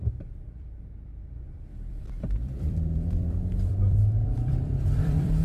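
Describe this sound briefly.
Car engine heard from inside the cabin, pulling away and accelerating.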